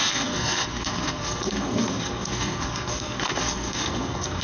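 Leather lace drawn through the lacing holes of a Mizuno baseball glove's web: a short rasping pull at the start, then faint rubbing and a few small clicks as the lace is threaded by hand.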